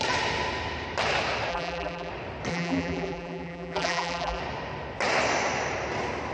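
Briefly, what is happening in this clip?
Badminton rackets striking a shuttlecock in a rally.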